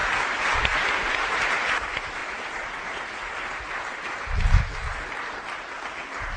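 Audience applauding, loudest at first and slowly fading, with a dull low thump about four and a half seconds in.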